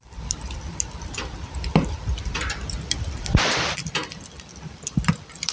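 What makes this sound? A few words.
log fire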